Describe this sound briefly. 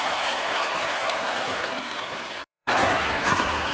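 Steady crowd noise in a basketball arena, with a ball being dribbled on the hardwood court.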